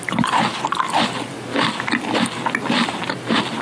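Close-miked chewing of tomato: a run of short mouth sounds, nearly three a second, uneven in spacing.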